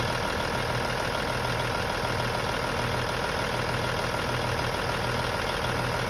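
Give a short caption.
Diesel engine of a 2000 Peterbilt 378 day-cab tractor idling steadily.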